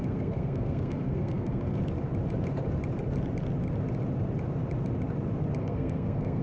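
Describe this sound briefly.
Dump truck's diesel engine and tyres droning steadily while cruising, heard from inside the cab.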